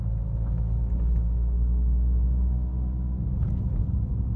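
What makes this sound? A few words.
car engine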